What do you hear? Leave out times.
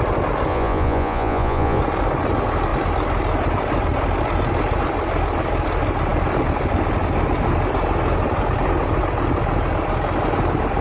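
Farm tractor engines running steadily during beet harvesting.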